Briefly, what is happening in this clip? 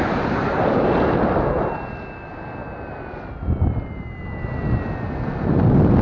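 Wind rushing over the microphone of a paraglider's harness-mounted camera in flight, coming in gusts.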